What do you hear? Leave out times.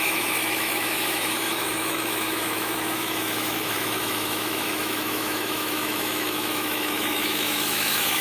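Diesel tractor engine running at steady high revs.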